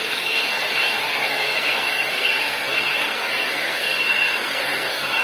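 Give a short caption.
Hand-held hair dryer running steadily, a rush of air with a thin high whine through it.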